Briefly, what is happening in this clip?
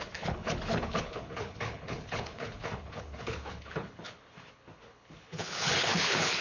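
Footsteps on a wooden staircase.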